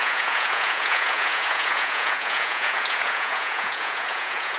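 Conference audience applauding, a dense, steady clapping.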